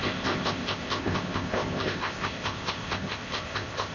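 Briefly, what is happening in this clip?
Steam locomotive hauling a train of passenger coaches out of a station: hissing steam and the clatter of the coaches' wheels over the rails.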